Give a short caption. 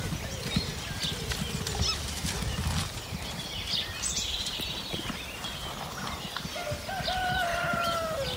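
Hooves of several horses cantering and galloping on soft turf, an irregular dull drumming.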